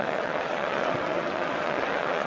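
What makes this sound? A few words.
crowd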